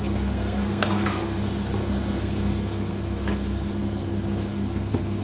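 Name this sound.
metal spoon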